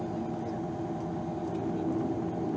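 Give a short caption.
Bombardier Q400 Dash 8 turboprop engines and propellers running steadily as the airliner taxis, heard inside the cabin beside the wing.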